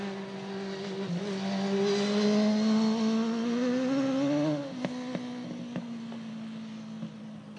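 Dirt-track race car engine accelerating, its pitch rising and getting louder, then backing off suddenly about four and a half seconds in to a steadier, quieter drone. A few sharp clicks follow.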